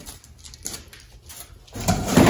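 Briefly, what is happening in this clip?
Long cardboard shipping box being opened by hand, its flaps pulled back with scraping, rustling and thudding cardboard in several bursts.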